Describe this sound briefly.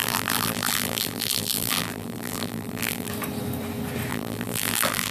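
Kitchen knife cutting vegetables on a plastic cutting board: irregular sharp clicks and taps as the blade hits the board, with handling rustles between.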